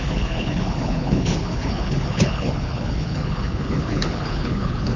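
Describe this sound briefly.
Steady engine rumble around a sprint car pit area.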